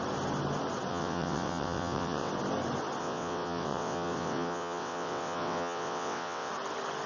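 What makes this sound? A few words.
airboat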